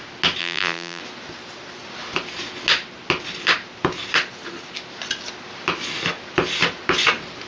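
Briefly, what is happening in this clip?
Hand work with barley straw strips on a marble board: irregular sharp clicks, taps and short scrapes as the strips are cut with a blade and pressed flat with a plastic scraper.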